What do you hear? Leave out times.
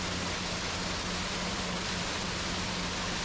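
Steady rushing noise of wind and water from a small boat under way.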